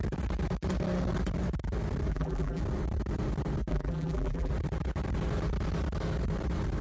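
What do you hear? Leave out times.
Cabin noise of a Fiat Coupé cruising at motorway speed: a steady low rumble of engine and road noise with no change in speed.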